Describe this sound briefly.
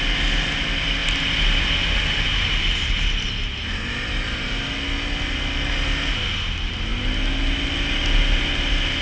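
Can-Am Renegade 570 ATV's V-twin engine under way, rising in pitch as the throttle opens and dropping back several times, with a steady high whine underneath.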